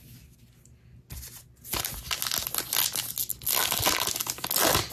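A Topps Heritage baseball card pack wrapper being torn open and crinkled: quick crackling bursts that start about two seconds in, loudest near the end.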